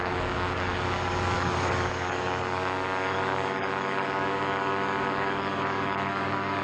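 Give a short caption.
Paramotor trike's Vittorazi Moster two-stroke engine and propeller running steadily in flight.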